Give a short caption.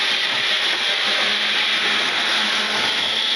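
Model railway locomotive (an A4) running on the layout: its small electric motor and wheels on the track make a steady whirring noise.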